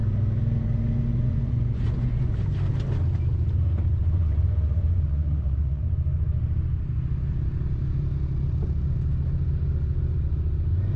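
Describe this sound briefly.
Off-road vehicle's engine running at low trail speed, a steady low drone that rises and falls gently with the throttle.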